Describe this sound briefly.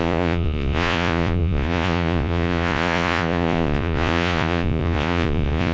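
Air rushing past the falling Stiga sounding rocket, loud, rough buffeting on its onboard microphone.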